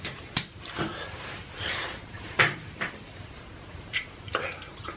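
A scattered series of light knocks and clicks, roughly one every half second to a second, with a few short breathy sounds between them. The loudest thing, a brief rushing burst, comes right at the end.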